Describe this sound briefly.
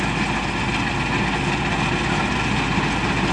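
Combine harvester running while cutting rice: a steady engine and machinery drone that grows gradually louder as the machine draws nearer.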